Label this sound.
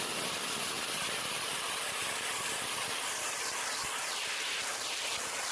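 frying food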